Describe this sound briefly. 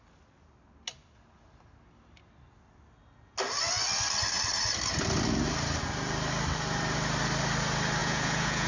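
Honda EM10000 petrol generator remote-started by its automatic controller.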